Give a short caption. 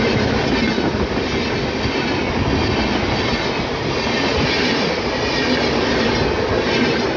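Indian express train of LHB passenger coaches running past at speed close to the track, its wheels clattering over the rails.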